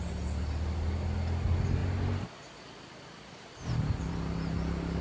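A low, steady, motor-like hum that stops for about a second and a half in the middle and then starts again.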